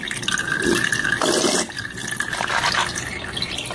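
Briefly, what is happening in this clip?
Water from a countertop reverse-osmosis filter trickling into two plastic cups in a stainless steel sink, one fed by a small tube and one by a thin stream, with dripping.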